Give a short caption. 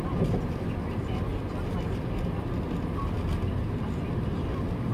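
Steady low rumble of a moving vehicle heard from inside the cabin: road and engine noise.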